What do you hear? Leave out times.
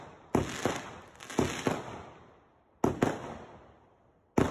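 Fireworks.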